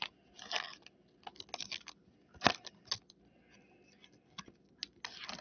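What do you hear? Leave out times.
Foil Pokémon booster pack wrapper being torn open and crinkled in the hands.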